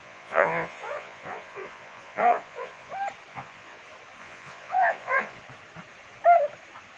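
Rottweilers giving a string of short yips and whines while they play and dig, some rising in pitch, over the steady wash of the river.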